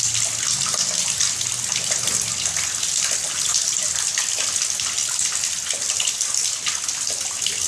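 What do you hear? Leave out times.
Heavy rain falling steadily on a waterlogged yard, a dense even hiss with scattered sharper drop hits.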